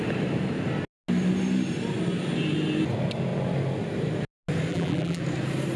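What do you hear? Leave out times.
Busy roadside traffic with a steady hum of engines, running loud throughout.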